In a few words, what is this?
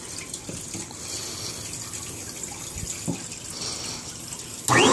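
vacuum cleaner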